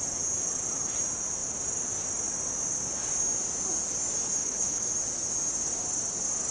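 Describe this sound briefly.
A steady, high-pitched insect chorus in tropical forest, droning without a break, with a few faint ticks beneath it.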